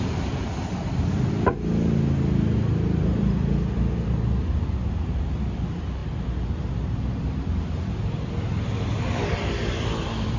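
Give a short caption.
City road traffic: engines running low and steady, with vehicles passing one after another.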